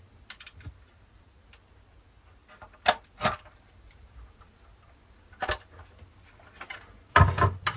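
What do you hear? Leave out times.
Scattered clicks and light knocks of an Allen key working the terminal bolts and of the spot welder's metal casing and front panel being handled during disassembly.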